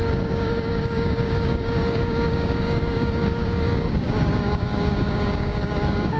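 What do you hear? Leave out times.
Yamaha XJ6's 600 cc inline-four through a de-baffled exhaust, pulling up through the gears while ridden.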